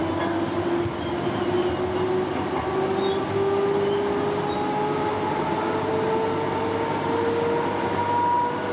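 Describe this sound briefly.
Electric suburban train's traction motors whining from inside the carriage, the whine rising slowly and steadily in pitch as the train gathers speed. Underneath is the steady rumble of the wheels on the rails.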